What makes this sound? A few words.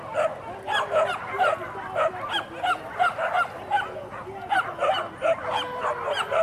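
dog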